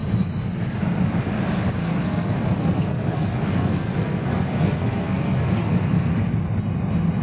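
Steady low rumble of a road vehicle on the move, heard from inside: road, tyre and engine noise with wind, holding at an even level.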